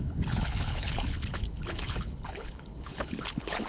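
A hooked tailor thrashing at the surface as it is scooped into a landing net beside a kayak: irregular splashing and sloshing of water, with a steady low rumble underneath.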